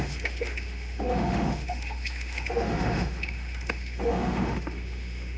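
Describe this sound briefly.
Avanti top-load washer agitating in a tub of high, sudsy water.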